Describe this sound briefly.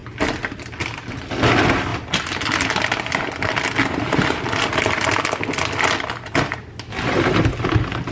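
Plastic grocery wrapping and bags crinkling and rustling as items are lifted out of an insulated delivery bag and set on a counter, with a few light knocks.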